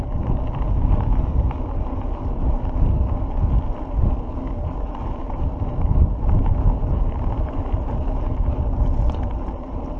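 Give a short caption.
Wind buffeting the microphone of a camera riding on a moving mountain bike, over the steady hiss and rumble of the tyres on a dirt track.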